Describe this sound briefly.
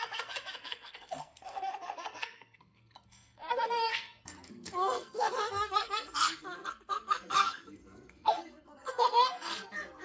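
A baby laughing hard in repeated bursts of high, pulsing giggles and belly laughs.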